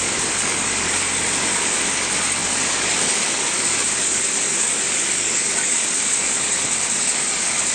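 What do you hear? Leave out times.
Multicrop basket thresher running steadily while threshing green moong (mung bean) plants, a continuous even machine drone with a low hum and a high hiss.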